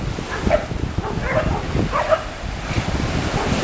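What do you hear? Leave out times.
Dogs barking repeatedly in short, sharp barks.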